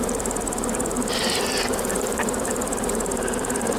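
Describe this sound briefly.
A swarm of insects buzzing, a steady, unbroken drone with a fast flutter.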